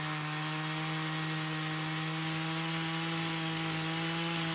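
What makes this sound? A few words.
chainsaw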